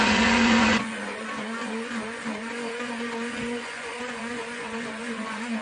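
Electric hand blender motor running steadily while it purees thick boiled lentils in a steel pot. The hum drops in loudness a little over half a second in, then wavers slightly in pitch as the blade works through the mash.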